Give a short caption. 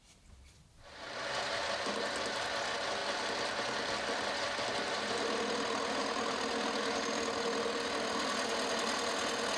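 Metal lathe turning a square ebony blank with a carbide insert tool.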